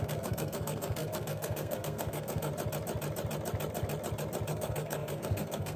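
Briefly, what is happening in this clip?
Electric sewing machine running a continuous zigzag stitch through cotton fabric and batting layers: a fast, even mechanical clatter of needle strokes at a steady speed.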